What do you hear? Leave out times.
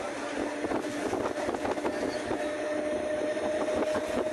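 Toshiba electric train heard from inside the car while under way: wheels clicking over the rails and a steady motor whine that rises slowly in pitch as it gathers speed.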